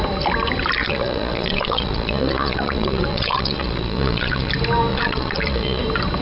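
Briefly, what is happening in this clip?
Water gurgling and lapping, with scattered short clicks and squeaks over it.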